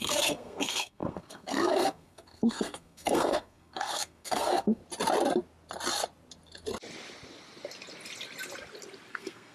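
Metal spatula scraping and stirring cornmeal roasting in a skillet, about a dozen uneven strokes. About six and a half seconds in this cuts off, and water trickles faintly into a coffee pot.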